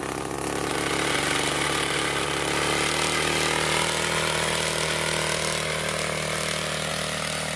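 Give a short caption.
Tasco TF 820 backpack power sprayer's small two-stroke engine running steadily while spraying through a six-nozzle boom.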